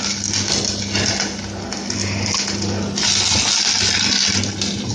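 Wooden spatula scraping and tapping against a non-stick kadai as a brinjal slice shallow-fries in a little oil. Scattered light clicks, with a louder spell of scraping about three seconds in.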